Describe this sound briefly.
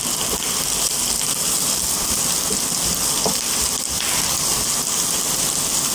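Sliced onions sizzling steadily in hot oil in a nonstick frying pan, with scattered scrapes and taps from a wooden spoon stirring them.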